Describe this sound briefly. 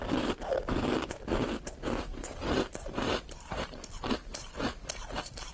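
Ice coated in matcha powder being bitten and chewed close to the microphone.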